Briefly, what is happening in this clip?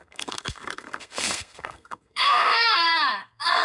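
Hard plastic toys clicking and knocking together as they are moved about by hand.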